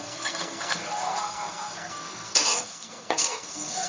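Flat metal spatula stirring and scraping torn roti pieces frying in ghee in a metal kadai, over a light steady sizzle. Three loud scrapes of the spatula against the pan come in the second half.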